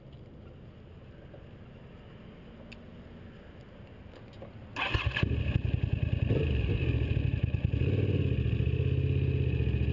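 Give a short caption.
Sport motorcycle engine heard from a camera mounted on the bike.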